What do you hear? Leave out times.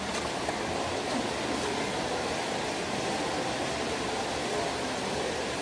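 Steady background noise of a large mall food court.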